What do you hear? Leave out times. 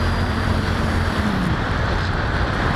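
Onboard sound of a Parkzone Sport Cub model airplane's electric motor and propeller running, over a heavy rush of wind on the airframe.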